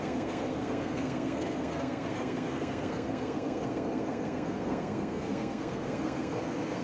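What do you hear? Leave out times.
Belt-driven stone flour mills (atta chakki) running together, with a loud, steady mechanical rumble and a low hum from the motors, flat belts and grinding stones.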